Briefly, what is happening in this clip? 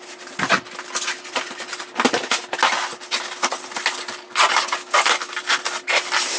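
Cardboard box and plastic packaging being handled and opened: irregular rustling, scraping and tearing with sharper clicks and knocks, over a faint steady low hum.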